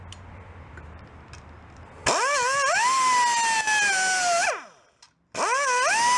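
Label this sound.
cut-off tool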